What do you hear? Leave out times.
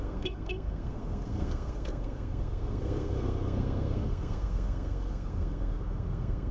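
BMW F800's parallel-twin engine running under way through slow city traffic, its revs rising and falling as the rider accelerates and eases off between cars, over a steady low road and wind rumble.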